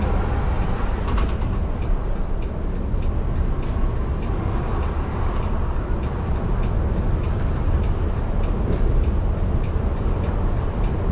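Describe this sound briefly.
Steady interior noise of a Caetano Levante coach cruising at speed: a deep rumble of engine, tyres and road with wind noise over it, and occasional faint clicks.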